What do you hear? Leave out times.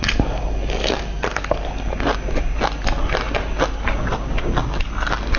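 Close-miked eating sounds: biting and chewing a soft bun with a fluffy shredded floss-and-seaweed coating, heard as many small irregular crackles and clicks.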